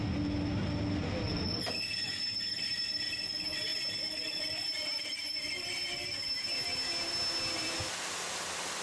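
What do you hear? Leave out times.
BR A1 Pacific steam locomotive 60163 Tornado and its train.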